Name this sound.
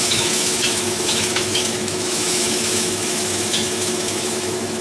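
stir-frying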